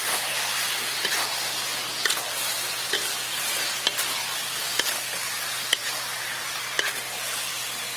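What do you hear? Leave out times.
Food sizzling and frying in a thick sauce in a large metal wok, with a wooden spatula stirring and scraping against the pan in many small clicks.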